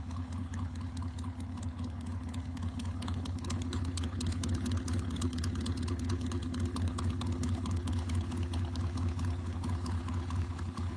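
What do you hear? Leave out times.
1939 Triumph T100 (Tiger 100) 500cc parallel-twin engine running at a steady idle, with a fast, even exhaust beat.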